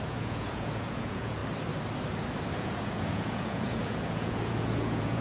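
A steady low mechanical hum, like an engine or machine running, over a faint even outdoor hiss; it grows slightly louder near the end.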